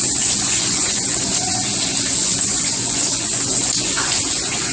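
A methi poori deep-frying in hot oil in a kadhai: steady sizzling and bubbling, with two light clicks partway through.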